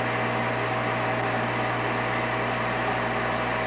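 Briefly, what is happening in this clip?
Engine lathe running under power while a tap held in the tailstock drill chuck cuts internal threads in the spinning workpiece.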